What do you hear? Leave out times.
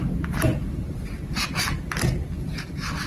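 Playing cards being dealt by hand onto a pile on a wooden table.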